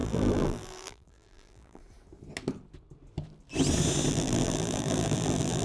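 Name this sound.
cordless drill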